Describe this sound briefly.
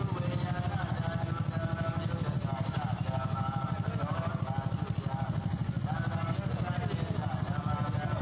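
Motorcycle engine running steadily close by, a continuous low drone.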